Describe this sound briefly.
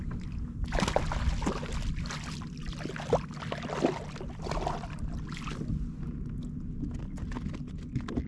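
Hooked speckled trout thrashing at the surface beside a kayak.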